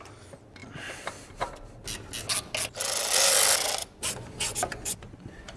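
Hand-tool work on a car's cooling-system fittings: scattered metallic clicks and knocks of tools and parts. About three seconds in there is a ratchet run of roughly a second, rasping, which is the loudest sound.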